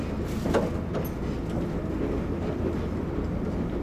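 Fujikyu limited express train running on the line: a steady low rumble of motors and wheels on the track, with two sharp knocks under a second in.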